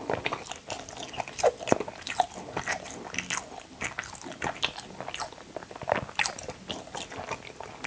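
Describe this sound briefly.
Close-miked chewing of a soft white food: many small, irregular wet mouth clicks and chewing sounds.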